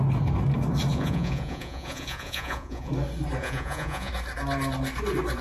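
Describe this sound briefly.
Manual toothbrush scrubbing teeth and tongue through a mouthful of toothpaste, in irregular back-and-forth strokes.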